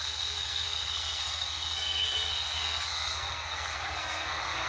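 Tractor engine running steadily, a low pulsing rumble under an even hiss.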